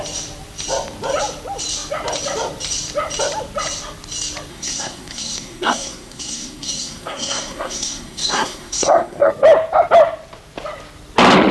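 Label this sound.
dog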